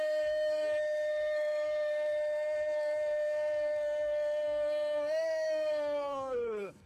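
A football commentator's long drawn-out goal call, "¡Gol!", held on one steady shouted note for about seven seconds. It lifts a little in pitch near the end, then drops away as his breath runs out.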